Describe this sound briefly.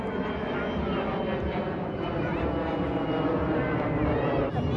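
An airplane passing overhead, a steady engine drone with a high whine that slowly grows louder, over the chatter of a beach crowd.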